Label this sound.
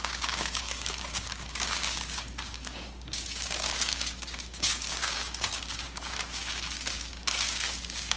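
aluminum foil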